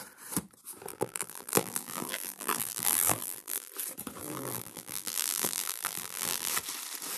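Cardboard shipping box being opened by hand, flaps and tape scraping and tearing, then the bubble wrap packed inside crinkling and rustling under a hand, with scattered sharp clicks and crackles.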